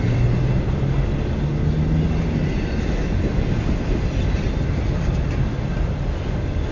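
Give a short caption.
Freight train of empty autorack cars rolling past: steady rumble of steel wheels on rail.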